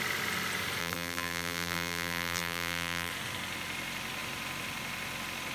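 Ford Focus 1.6i four-cylinder petrol engine (FYDA) idling steadily in the car, with a couple of light clicks about one and two and a half seconds in.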